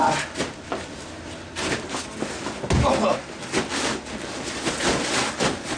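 Wrestlers' bodies hitting a backyard ring mat: a heavy thud about three seconds in as a wrestler is suplexed into the mat, among lighter knocks and scuffs.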